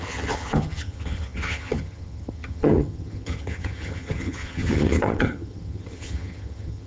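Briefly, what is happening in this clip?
Scattered knocks, clicks and light clatter of hands working at a kitchen counter: an electric hot plate's knob turned, a cloth wiped about, and eggs and a cardboard egg carton handled.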